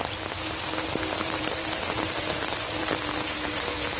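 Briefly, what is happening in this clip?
Steady light rain pattering, with many small drop ticks.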